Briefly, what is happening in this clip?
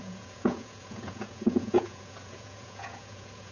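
Sliced onions and whole spices frying in oil in a steel pot.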